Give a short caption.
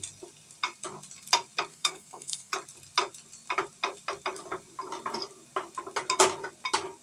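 Wooden spoon knocking and scraping against an aluminium pot while stirring onions frying in it.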